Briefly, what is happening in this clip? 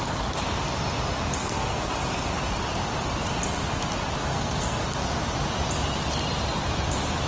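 Outdoor woodland ambience: a steady low rumble on the phone microphone.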